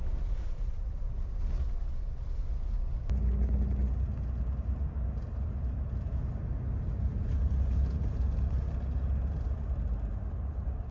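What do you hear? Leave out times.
Coach bus cabin while driving on the highway.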